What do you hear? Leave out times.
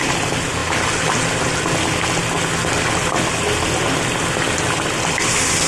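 Poha kachori deep-frying in hot oil: a steady bubbling sizzle dotted with small pops.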